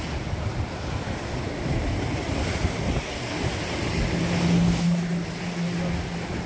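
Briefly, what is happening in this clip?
Wind and rushing water as a Farr 30 racing sailboat sails fast downwind through breaking waves, the noise swelling and easing as it surges.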